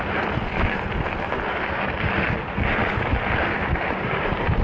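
Specialized Stumpjumper mountain bike climbing a steep, rough trail: irregular knocks and rattles from the tyres and frame over roots and rocks, under a steady rush of wind noise on the microphone.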